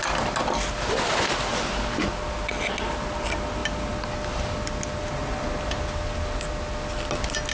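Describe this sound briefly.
Irregular small metallic clicks and taps as a thin tool and a bob-weight spring are worked against the alloy housing of a BMW motorcycle ignition advance unit, hooking the spring onto its post.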